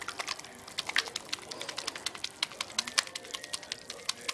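Irregular sharp clicks and taps, several a second.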